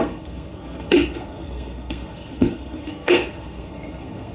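Plastic snap-lock lid being fitted onto and handled with a glass food storage container: four sharp plastic-on-glass clicks spread over about three seconds.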